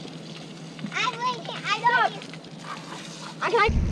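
Children's high voices calling out in short bursts over a faint hiss of water spraying from a garden hose.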